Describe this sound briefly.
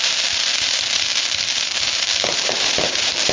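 Consumer fireworks: a ground fountain hissing steadily.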